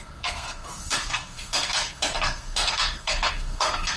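White plastic spatula scraping and tapping against a stainless steel frying pan as the contents are stirred: a quick series of short scrapes and clicks, about three a second.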